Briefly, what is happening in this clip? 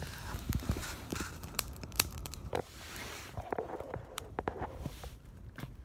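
Wood campfire crackling, with frequent small pops and snaps throughout.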